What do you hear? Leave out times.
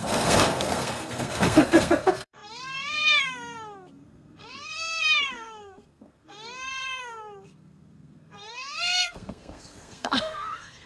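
Domestic cat meowing.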